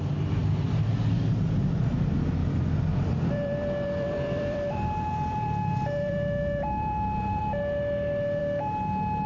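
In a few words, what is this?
level crossing alarm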